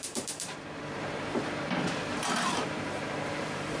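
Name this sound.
gas stove igniter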